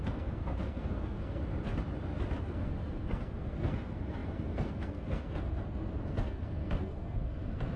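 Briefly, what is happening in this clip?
ChS8 electric locomotive hauling a passenger train slowly past as it arrives at the platform, wheels clicking steadily over the rail joints.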